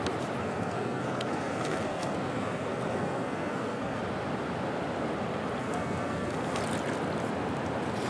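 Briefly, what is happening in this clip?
Steady rush of river water pouring over a low dam, with a few short sharp knocks.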